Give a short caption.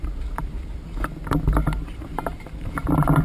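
Irregular muffled knocks, thumps and scuffling of Pembroke Welsh corgi puppies running and wrestling on grass right around a ground-level camera, heard through a waterproof camera housing.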